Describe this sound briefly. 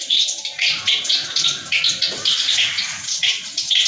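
Nuggets frying in hot oil in a wok, a steady sizzle broken by many small crackling pops.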